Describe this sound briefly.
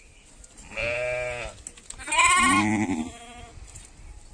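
Sheep and lambs bleating, about a dozen separate calls spread out in turn, some lower and some higher, a few with a quavering tremble.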